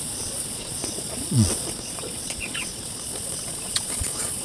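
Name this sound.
insects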